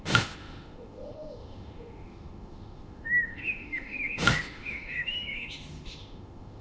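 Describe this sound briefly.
Sugarcane pieces being set down one at a time on a small wooden toy trolley.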